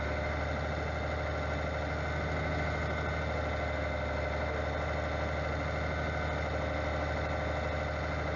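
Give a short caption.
Fiatagri 100.90 tractor's diesel engine running steadily, close to the microphone, its pitch wavering slightly as it works with the front loader.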